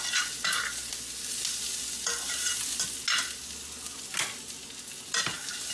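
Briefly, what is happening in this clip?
Metal spoon stirring sliced onions and green peppers in a stainless-steel skillet.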